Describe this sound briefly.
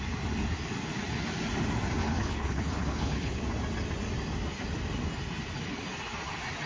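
Freight cars of a Florida East Coast Railway mixed freight train rolling past close by. There is a steady, loud rumble and rattle of steel wheels on the rails.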